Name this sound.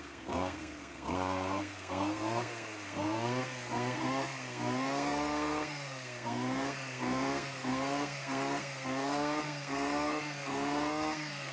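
brush cutter engine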